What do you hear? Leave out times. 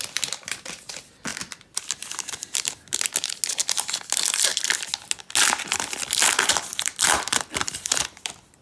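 Shiny foil wrapper of a Panini Prizm basketball card pack being crinkled and torn open by hand.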